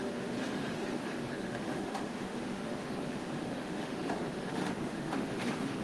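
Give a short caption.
A steady mechanical hum.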